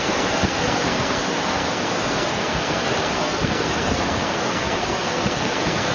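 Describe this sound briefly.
Caribbean Sea surf breaking on a rocky shore.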